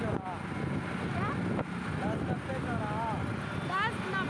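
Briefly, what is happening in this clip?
Wind buffeting the microphone and steady road and traffic noise while moving along a road in the open, with short high chirping calls over it throughout.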